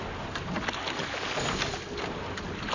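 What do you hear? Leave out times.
Sculling shell under way at a steady stroke rate.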